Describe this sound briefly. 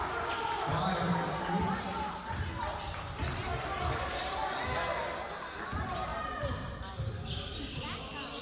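A basketball bouncing on a hardwood gym floor during a game, under the steady chatter of spectators' voices echoing in a large gymnasium.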